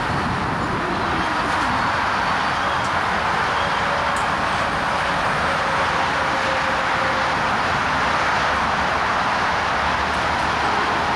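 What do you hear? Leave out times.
Steady roar of road traffic from the nearby freeway.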